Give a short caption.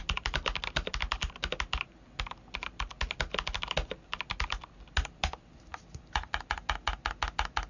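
Mechanical keyboard typing on NK Cream linear switches under Drop DCX doubleshot ABS black-on-white keycaps.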